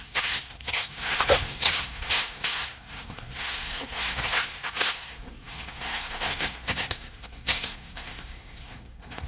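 Hand rake scratching and rustling through dry fallen leaves on concrete, in a quick run of short strokes that thin out near the end.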